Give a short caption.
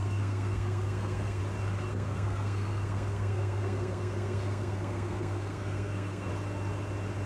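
Steady low mechanical hum of koi tank aeration and water-circulation equipment, with the hiss of water churning in the tanks.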